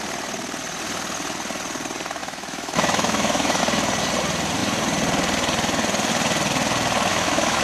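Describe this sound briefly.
MV-22 Osprey tiltrotors running on the ground with their rotors turning, a steady noise of turboshaft engines and rotors.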